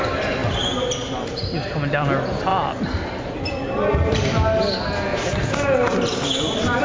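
Volleyball bouncing on a hardwood gym floor, with voices echoing in a large gym.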